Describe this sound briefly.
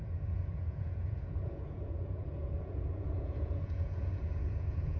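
Diesel locomotives of a coal train rumbling past, growing louder as the lead locomotive draws level.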